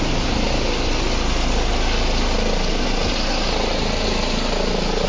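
Helicopter flying low overhead, its rotor and engine noise loud and steady.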